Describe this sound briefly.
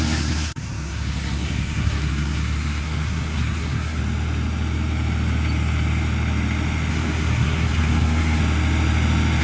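John Deere 3350 tractor's six-cylinder turbo diesel engine running steadily under load while pulling a grain drill.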